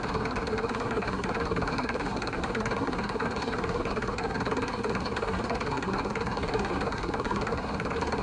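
An engine running steadily with a rapid, even knock and a steady hum.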